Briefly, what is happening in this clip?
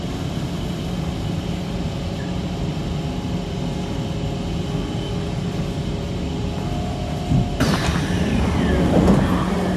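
Kawasaki C151 metro train carriage heard from inside: a steady hum and rumble.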